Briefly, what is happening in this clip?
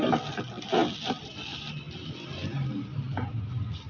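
Handling noise: metal wall-mount brackets knocking on a TV's plastic back panel and a plastic bag of mounting screws crinkling. Scattered knocks and rustles.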